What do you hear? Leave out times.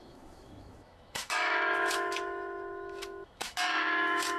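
Airsoft gun shots and action clacks, with a metal target ringing after hits.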